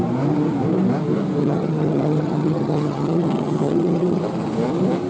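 Several two-stroke 116cc underbone racing motorcycles riding past together, their engine notes overlapping and repeatedly rising and falling as they rev.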